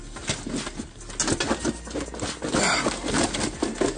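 Crayfish (rock lobsters) tipped out of a plastic dry bag into a stainless steel sink, their shells clattering and scraping on the metal in a run of irregular knocks while the bag rustles.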